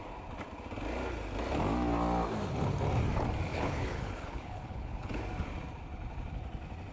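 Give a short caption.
Motorcycle engine pulling hard.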